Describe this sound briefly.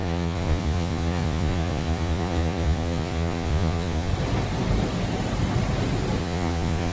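Replica NZR Model T Ford railcar running along the track, heard from inside its cab: a steady low engine hum over the rolling of the wheels on the rails.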